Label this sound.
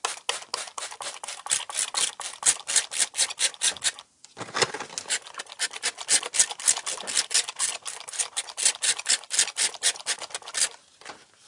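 spray bottle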